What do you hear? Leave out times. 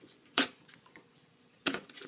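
Hands working among the hoses and fittings of a car's engine bay: a few sharp, separate clicks and knocks.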